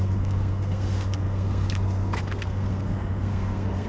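A steady low motor hum, with a few brief scratches and taps as a kitten bats at a feather wand toy on concrete.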